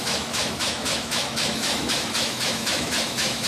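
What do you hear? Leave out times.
Pillow-type flow-wrapping and shrink-film packing machine running, with a rhythmic mechanical clatter.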